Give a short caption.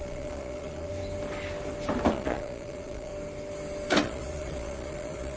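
Steady electrical hum with a low rumble underneath.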